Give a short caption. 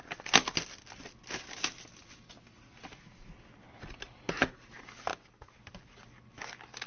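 A sealed trading card box being torn open and its cards handled: tearing and crinkling of the wrapper with rustling card stock and scattered sharp clicks.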